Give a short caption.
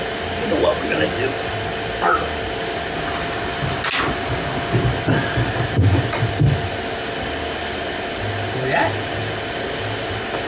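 Knocks and thumps on an aluminum jonboat hull as a dog climbs aboard.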